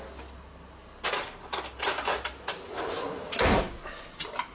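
Kitchen drawer being opened and rummaged, with utensils clicking and clattering. One solid knock comes about three and a half seconds in.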